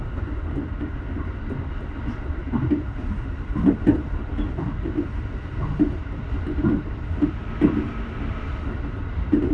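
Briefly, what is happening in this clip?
Electric train running along the track, heard from inside the cab.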